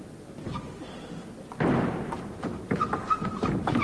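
Table tennis rally: the celluloid ball knocks sharply off bats and table amid thumping footwork, starting suddenly about two seconds in after a quieter stretch.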